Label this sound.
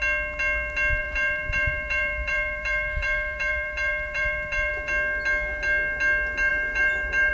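crossing bell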